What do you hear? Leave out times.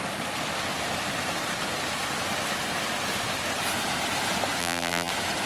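Small rocky stream cascading over rocks.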